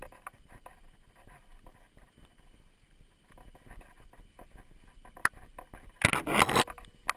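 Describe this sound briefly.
Mountain unicycle rolling along a leaf-strewn dirt trail: tyre crunching over dirt and leaves with frequent clicks and crackles.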